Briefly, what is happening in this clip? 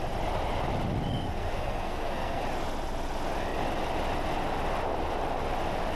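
Jump aircraft's engine droning steadily inside the cabin.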